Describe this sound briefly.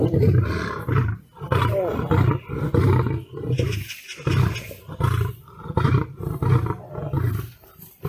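Big cats, a lion and a tiger, roaring during a fight.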